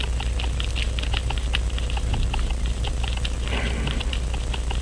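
Rapid, irregular light clicking as the crown of a Waltham Model 1892 pocket watch is turned to set the hands, with a brief rubbing sound a little past the middle. A steady low hum runs underneath.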